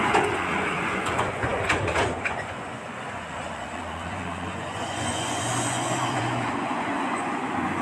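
Diesel dump trucks driving past close by on a rough dirt road: engines running steadily, with a few sharp clanks from the truck bodies about one and a half to two and a half seconds in.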